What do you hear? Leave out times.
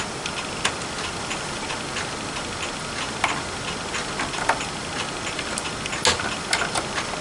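Sparse, faint clicks and ticks of a small hand tool against the plastic and metal parts of a Betamax tape mechanism as the old loading-ring belt is worked off its pulley.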